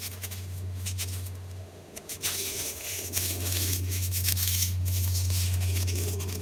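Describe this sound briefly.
Dry shed snakeskin crinkling and rustling as it is handled in the fingers, in several separate bursts of crackle, over a steady low hum.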